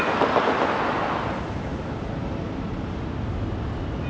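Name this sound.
road traffic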